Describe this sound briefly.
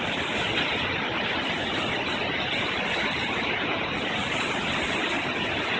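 Steady rush of a tall waterfall, about 40 metres high, plunging into a rocky pool, with white water spilling around boulders. It is a constant, even noise that does not change.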